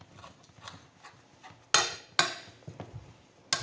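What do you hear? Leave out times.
Metal spoon knocking and scraping against an aluminium saucepan as thick choux dough is beaten over the heat, with irregular sharp knocks and short scraping strokes.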